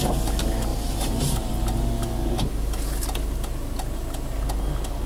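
Steady road and engine noise inside a moving car's cabin, with a few faint scattered clicks.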